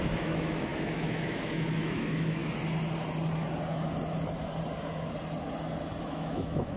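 Fendt tractor's diesel engine idling steadily, one constant low hum, with a brief rush of noise near the end.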